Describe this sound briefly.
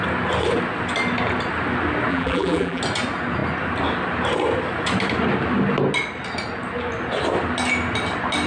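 Metal spoon clinking and scraping against a white bowl of noodle soup.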